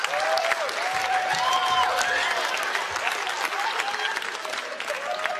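Live comedy audience applauding, with scattered laughter and voices in the crowd, in response to a joke.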